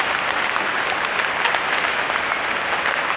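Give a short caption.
Steady rain pattering on leaves and ground, with scattered single drops ticking sharply, and a thin steady high tone beneath it.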